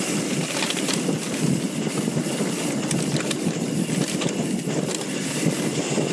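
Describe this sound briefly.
Wind and trail noise from a mountain bike ride.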